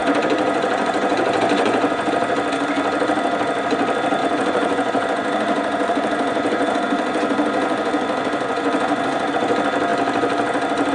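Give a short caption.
Simplicity 12-needle Deluxe felting machine running steadily, its needle bank punching wool into the backing as the piece is fed through. A steady mechanical hum with several fixed tones.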